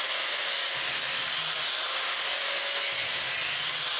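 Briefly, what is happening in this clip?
Electric angle grinder with a worn cutoff wheel cutting through the aluminum windings of an AC fan motor stator: a steady, harsh grinding hiss over the motor's high whine.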